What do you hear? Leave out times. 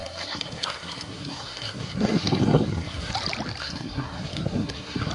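Shallow seawater sloshing and splashing, with wind rumbling on the microphone.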